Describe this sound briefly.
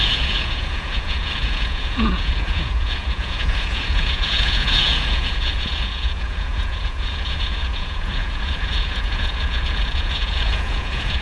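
Motorbike ride heard from the rider's camera: steady wind rumbling on the microphone, with the bike's engine and road noise running underneath.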